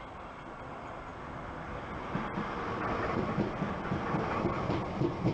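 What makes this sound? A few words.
electric train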